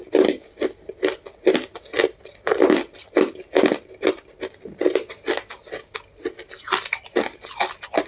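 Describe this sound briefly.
Shaved ice being bitten and chewed up close: packed, icy crystals crunching in quick rapid crackles.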